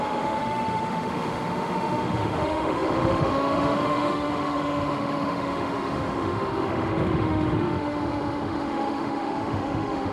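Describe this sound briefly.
Sur-Ron X electric dirt bike's motor and belt drive whining as it rides.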